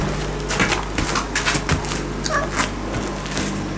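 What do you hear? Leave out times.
A cat meowing in short, wavering calls, a few times.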